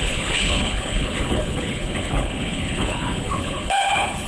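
Narrow-gauge steam locomotive and its train running past along a station platform, with a sharp knock a little under four seconds in.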